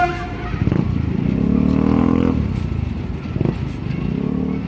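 A short, loud blast of a small diesel locomotive's horn that cuts off about half a second in. It is followed by an engine running louder for a second or two, rising and then falling away.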